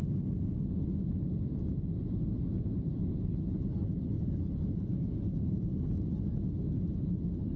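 Steady low cabin noise of a Boeing 737-800 climbing after takeoff, heard from inside the cabin at a seat over the wing: the CFM56-7B turbofan engines and the airflow around the airframe.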